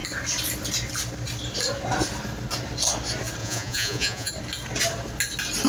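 Metal spoons clinking and scraping in small bowls of hwachae, a scatter of short clicks, mixed with the mouth sounds of two people eating and sipping it.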